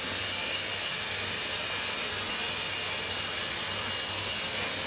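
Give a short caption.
Table saw running and cutting rings from a thin plywood drum shell as the shell is rolled on a jig over the blade: a steady motor hum under a high cutting whine.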